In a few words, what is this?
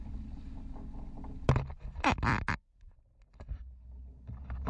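boat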